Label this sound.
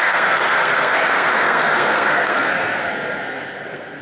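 applause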